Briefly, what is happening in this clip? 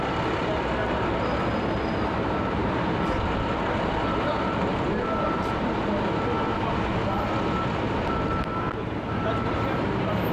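Steady city street noise, with traffic and indistinct voices.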